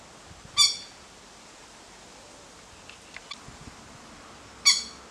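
A bird gives two short, sharp calls about four seconds apart over a steady background hiss, with a few faint clicks between them.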